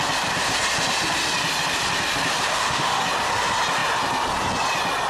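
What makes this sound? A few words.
train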